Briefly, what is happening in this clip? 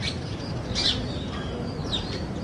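Green-winged saltator (trinca-ferro) chirping in short notes, with a few quick descending whistles.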